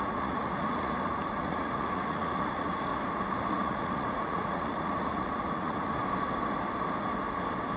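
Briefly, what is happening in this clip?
Aprilia SR 150 scooter's single-cylinder engine running at a steady cruising speed, an even drone mixed with wind and road noise on the on-board camera.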